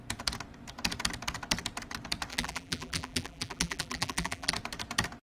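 Computer keyboard typing: a quick, uneven run of key clicks, about nine a second.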